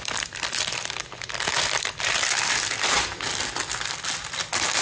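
Clear plastic bags of diamond painting kits crinkling as they are handled, an irregular run of rustles and crackles.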